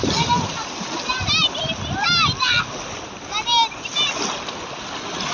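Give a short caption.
Shallow sea water splashing and washing around people wading.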